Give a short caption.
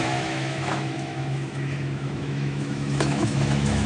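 A cardboard box is unpacked and a cut-off saw is lifted out and set on a wooden table, giving scattered knocks and rustles.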